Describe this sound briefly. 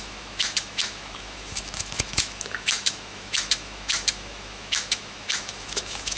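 Scissors snipping close to the microphone in a mock haircut.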